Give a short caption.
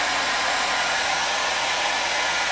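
Hair dryer running continuously, a steady even blowing hiss with a faint motor whine and no changes in speed.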